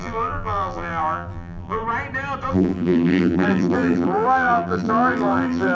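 People talking, and from about halfway through a low engine hum that rises in pitch and then holds steady.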